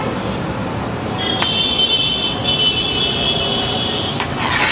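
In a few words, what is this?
vehicle horn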